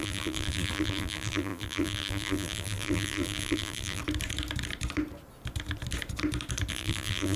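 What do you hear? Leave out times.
Typing on an Iron165 mechanical keyboard with a brass plate and Gateron Black Ink V2 linear switches: a fast, steady stream of keystrokes.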